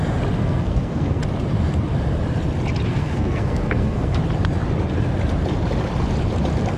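Steady rush of fast-flowing river water, with wind rumbling on the microphone.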